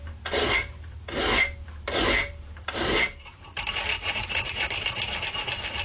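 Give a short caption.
Handheld angle grinder running steadily against a steel indicator bracket held in a vice, rough-shaping it with a constant whine.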